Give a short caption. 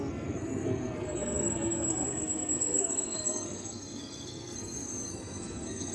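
London Underground 1996 Stock Jubilee line train braking into the platform: its traction motor whine falls steadily in pitch as it slows.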